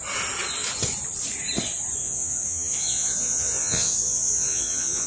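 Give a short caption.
Insects chirring steadily in a high, even band, with footsteps on a stone path at a walking pace.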